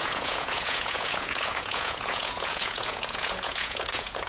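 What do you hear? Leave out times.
Sustained applause.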